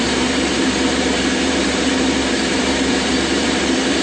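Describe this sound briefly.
Countertop blender motor running steadily at full speed, blending a shake.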